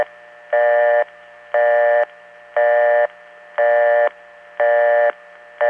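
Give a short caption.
1970s analog long-distance telephone line audio.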